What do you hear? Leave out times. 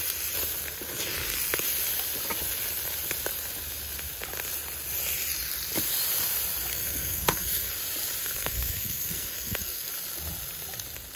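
Marinated chicken pieces sizzling on a charcoal grill grate over hot coals, with scattered crackles and pops through the hiss.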